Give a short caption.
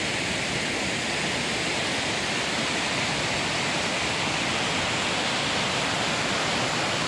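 Tortum Waterfall, a tall multi-strand waterfall plunging over a rock cliff, giving a loud, steady rush of falling water that does not change.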